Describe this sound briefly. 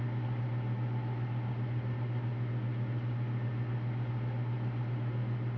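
Metal lathe switched on in high gear: its motor and spindle gearing start suddenly and run at a steady, loud hum.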